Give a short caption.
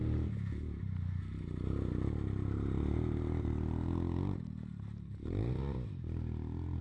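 Orion X-125 pit bike engine revving up and down as the bike rides past, its pitch rising and falling.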